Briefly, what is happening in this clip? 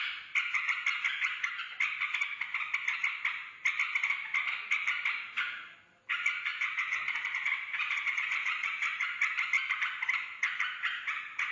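Yellow-vented bulbul (trucuk) giving its noisy, rowdy chattering call.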